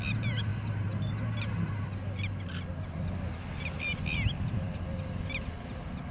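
Wild birds chirping: short, quick high calls in several bouts over a steady low rumble.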